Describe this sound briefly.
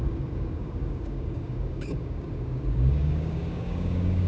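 Engine and road noise of a vehicle driving through town streets.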